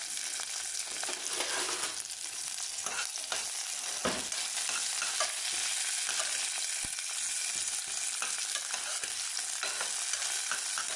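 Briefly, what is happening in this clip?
Cumin seeds, garlic cloves and green chillies sizzling in hot oil in a metal pressure-cooker pan.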